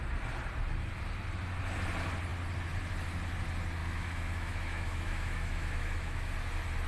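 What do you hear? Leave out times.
Steady engine drone and road noise inside a moving vehicle's cabin, with a strong low hum.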